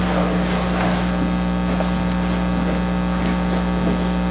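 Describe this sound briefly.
Steady low electrical mains hum, with a few faint small ticks over it.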